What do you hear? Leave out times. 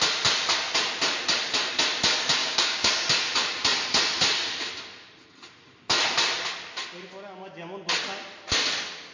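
Chipping hammer striking the slag off a fresh arc-weld bead on steel plate.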